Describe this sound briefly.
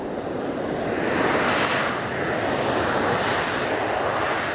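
Jet engines of two F-35A Lightning II fighters, each a single Pratt & Whitney F135 turbofan, running on the runway before takeoff.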